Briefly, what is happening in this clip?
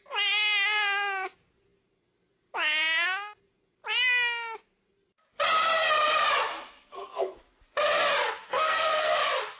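A run of different animal calls one after another: first a rapid series of short high calls.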